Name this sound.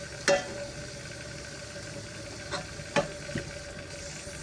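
spoon and pot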